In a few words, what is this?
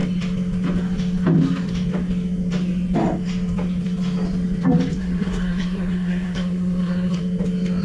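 kitchen utensils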